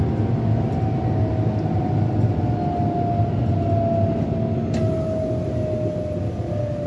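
Keihan 7000 series EMU running, heard from inside the car: the low rumble of wheels on rail under the whine of its Toyo IGBT-VVVF inverter and traction motors, the whine falling slowly in pitch as the train slows for the next station. A brief click about five seconds in.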